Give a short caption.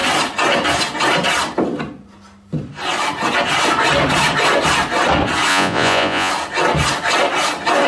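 Hand tool shaving the edge of a white-painted wooden panel, rasping wood in repeated strokes: three separate strokes first.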